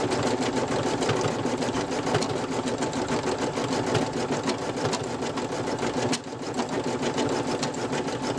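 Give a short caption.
Brother NV2600 embroidery machine stitching out a design: a fast, steady chatter of needle strokes.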